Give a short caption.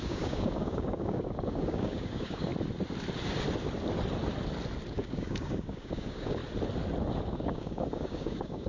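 Wind buffeting the microphone over the steady rush of water along a moving boat's hull.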